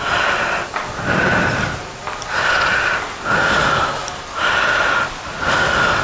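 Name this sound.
breathing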